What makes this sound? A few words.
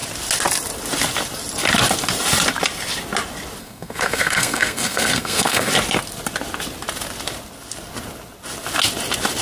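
paper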